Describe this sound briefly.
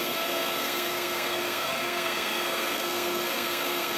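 Vutek UV-curable flatbed printer running: a loud, steady machine whir with several steady hums.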